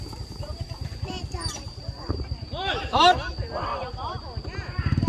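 Players calling out across a football pitch, one loud shout about two and a half seconds in, over a low, uneven rumble that gets louder near the end and a steady high-pitched tone.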